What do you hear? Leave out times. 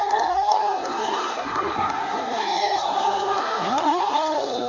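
Crowd shouting and cheering at a tug of war, many voices holding long yells at once.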